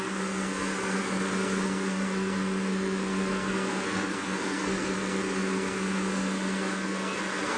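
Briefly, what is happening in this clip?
New York City Subway R62A train standing at the platform, its on-board air conditioning and auxiliary equipment running with a steady low hum.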